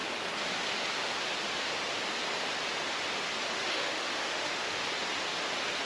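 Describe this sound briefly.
A mountain brook swollen with snowmelt and rain, its water rushing steadily.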